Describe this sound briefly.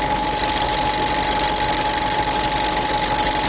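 Steady rushing noise of a fan running.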